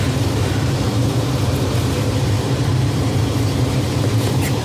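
Steady low mechanical hum, with a couple of faint knife strokes on a plastic cutting board near the end as the beef is trimmed.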